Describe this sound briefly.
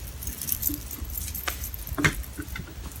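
Metal bangle bracelets jingling and clinking on a wrist as the hands move.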